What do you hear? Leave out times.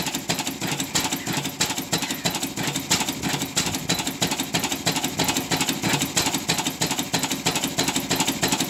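1943 Lister L type 6.5 hp single-cylinder petrol stationary engine running steadily.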